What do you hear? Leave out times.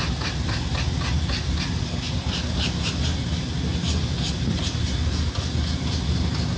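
Small paintbrush dabbing and stroking paint onto the smooth leather of a white sneaker.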